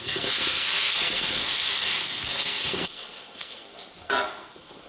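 Wet ground spice paste sizzling and being stirred in a hot non-stick wok with no oil or water, cutting off suddenly about three seconds in. A single sharp clack follows about a second later.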